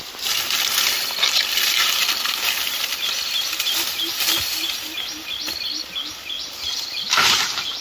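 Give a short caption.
Dry bamboo poles and brush rustling and scraping as they are carried and handled on dry ground, with footsteps in dry grass.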